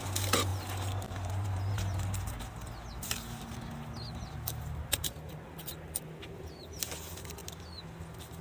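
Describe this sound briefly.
Mason's trowel scooping cement mortar from a wheelbarrow and spreading it along a footing: soft scraping with a few sharp clicks of the trowel, over a low rumble.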